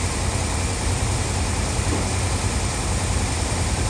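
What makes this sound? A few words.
locomotive engine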